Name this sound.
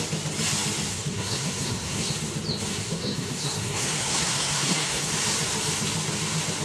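machine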